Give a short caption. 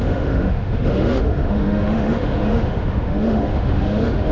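Dirt bike engine heard from the rider's own camera, revving hard, its pitch climbing and dropping again and again as it shifts through the gears, over a heavy low rumble of wind and track noise.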